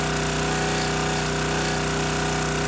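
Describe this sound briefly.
Small engine of a County Line hydraulic log splitter running steadily at constant speed, with no change in load.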